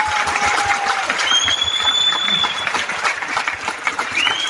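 Large audience clapping, with long high-pitched whistles rising over the applause about a second in and again near the end.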